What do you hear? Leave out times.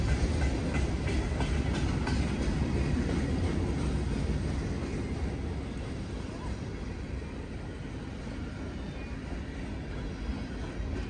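Freight train of boxcars rolling past: a steady, heavy rumble of steel wheels on rail that swells and eases a little as the cars go by.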